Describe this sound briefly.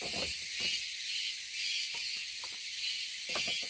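Steady, high-pitched chorus of forest insects, with scattered short knocks of green bamboo pieces being handled and set onto a bamboo frame.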